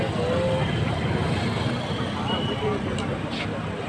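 Steady roadside traffic noise, with motorbikes and cars passing on the road, and faint voices of people in the background.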